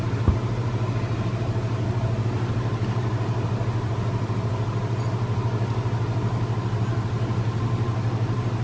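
Steady low hum of background machinery, with one faint click about half a second in.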